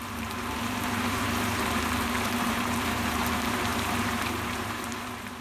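Beef hanging tender and mushrooms sizzling and bubbling in butter and meat juices in a frying pan: a steady crackling hiss with a low steady hum underneath, fading out near the end.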